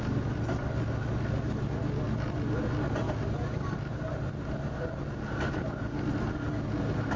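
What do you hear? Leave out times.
Diesel railcar running along the track, heard from inside the driver's cab.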